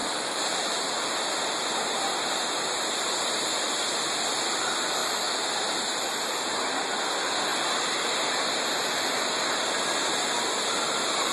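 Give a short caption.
Torrential rain of a severe thunderstorm pounding on a mall atrium's skylight roof, heard from inside beneath it as a loud, steady rush of noise.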